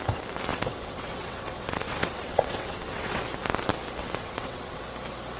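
Chef's knife tapping on a wooden cutting board while slicing roasted red pepper into thin strips: irregular light knocks that thin out after about four seconds. Beneath it, a faint steady sizzle of onions sautéing in a stainless steel pan.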